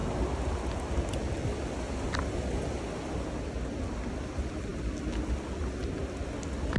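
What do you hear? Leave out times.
Steady rushing hiss of a bicycle riding on a rain-wet cycle path, with a deep rumble underneath.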